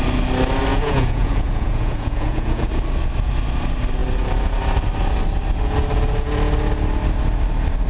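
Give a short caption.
Kawasaki Ninja 650 parallel-twin engine accelerating from a stop and on through the gears. Its pitch climbs and drops back several times as it shifts up.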